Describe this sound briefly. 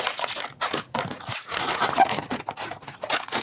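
Inflated latex 260 modelling balloons rubbing and squeaking against each other and against the hands as they are handled and twisted: an irregular run of rubbing, crackling and short squeaks.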